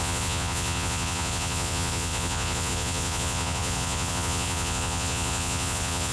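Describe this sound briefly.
Band sawmill running, its blade cutting lengthwise through a log.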